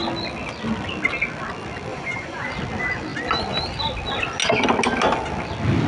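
Light metallic clicks and clinks of a spanner and a feeler gauge against the rocker arms and valve adjusting screws of a diesel tractor engine's open valve gear. A quick cluster of sharp clicks comes about five seconds in.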